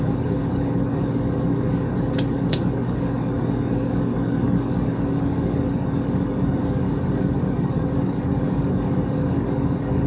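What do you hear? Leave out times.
Steady hum of a room ventilation fan, with a few faint clicks.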